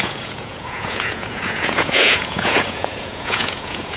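Footsteps crunching and shuffling through dry fallen leaves on a steep dirt slope, with a louder rustle a little past halfway.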